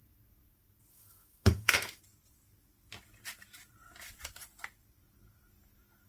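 Paper pieces and tools handled on a craft table: a sharp knock with a second right after it about one and a half seconds in, then a run of light clicks and paper rustles.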